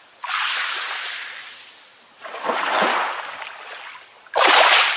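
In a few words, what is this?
sea waves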